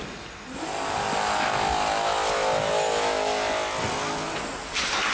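Engine of roadworks machinery running at steady high revs with a high whine over it. About four and a half seconds in, a harsher, noisier clatter starts.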